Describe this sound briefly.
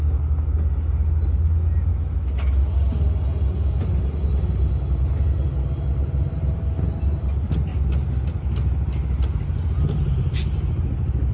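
Long Island Rail Road diesel-hauled bilevel train pulling away: a steady heavy diesel rumble with the sound of wheels on rails and a few sharp clicks.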